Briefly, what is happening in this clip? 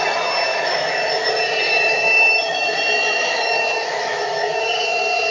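Tub-style vacuum cleaner running steadily with a high-pitched motor whine, its hose and floor tool sucking up polystyrene beanbag beads from a carpet.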